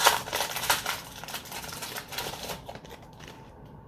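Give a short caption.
Foil Yu-Gi-Oh booster pack wrapper crinkling and tearing as it is handled and ripped open.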